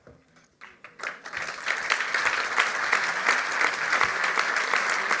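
Audience applause: a few scattered claps about half a second in, swelling quickly into steady clapping from many hands.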